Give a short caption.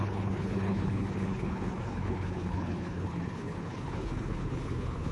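Heavy diesel truck engine running at crawling speed.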